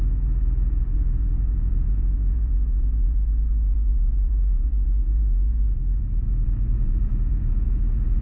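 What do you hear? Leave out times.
Motorcycle riding on an open road: a steady low engine drone under a dense, deep rumble of wind and road noise.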